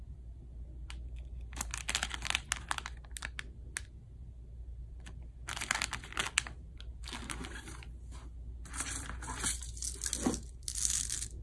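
Thin plastic snack wrapper crinkling as it is handled and turned over in the hands, in several short bursts of rustling.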